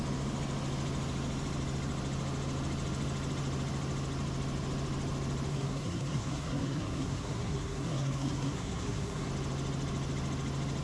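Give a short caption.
Helicopter in flight heard from on board: a loud, steady drone of engine and rotors with a strong low hum that holds unchanged throughout.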